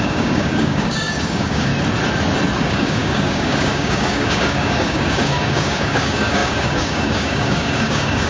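Union Pacific freight train rolling past: a steady rumble of wheels on the rails, with faint, thin squealing from the wheels and a brief high screech about a second in.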